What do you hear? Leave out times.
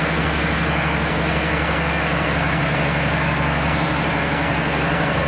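Fishing boat's inboard diesel engine running steadily in the engine room.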